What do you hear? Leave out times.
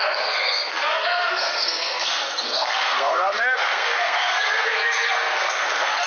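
Basketball game sounds in an echoing sports hall: the ball bouncing on the hardwood court, sneakers squeaking several times, and players and bench calling out indistinctly.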